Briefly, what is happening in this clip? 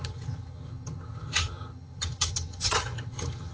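Hard plastic toy parts being handled and fitted together.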